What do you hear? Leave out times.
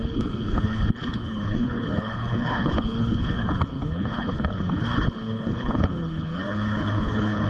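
Arctic Cat Tiger Shark 640 jet ski's two-stroke twin engine running under way.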